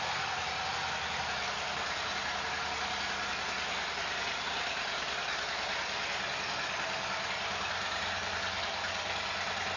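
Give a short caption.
2009 Harley-Davidson Softail Deluxe's Twin Cam 96 V-twin engine idling steadily.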